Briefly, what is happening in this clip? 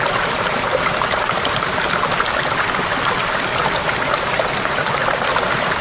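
Small stream babbling over rocks: a steady, even rush of flowing water with many small splashes and trickles throughout.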